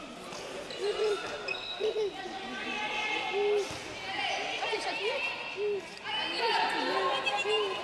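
A handball bouncing on an indoor sports-hall floor, with spectators' voices echoing in the hall.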